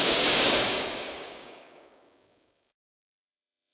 Soundscapes > Other
I&R Esperaza's church - Altar side - OKM1
Subject : An Impulse and response (not just the response.) of Esperaza's church. Popping a balloon on the altar side of the church. Date YMD : 2025 July 12 Daytime Location : Espéraza 11260 Aude France. Recorded with a Soundman OKM1 Weather : Processing : Trimmed in Audacity. Notes : Recorded with both a Superlux ECM 999 and a Soundman OKM-1 Tips : More info in the metadata, such as room size, height of pop and mic.
11260, ballon, balloon, Church, convolution, Convolution-reverb, Esperaza, FR-AV2, FRAV2, Impulse, Impulseandresponse, IR, OKM1, omni, pop, Response, Reverb, Soundman, Tascam